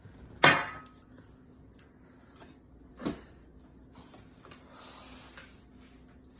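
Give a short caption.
Handling knocks as a laptop is shifted about on a stack of books on a wooden table.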